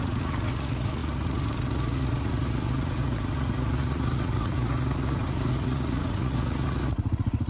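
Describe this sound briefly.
Honda four-wheeler (ATV) engine running as it is ridden over a rough dirt pasture track.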